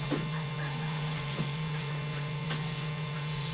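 Steady electrical mains hum, with a few faint light taps and knocks from hands handling a plexiglass display case.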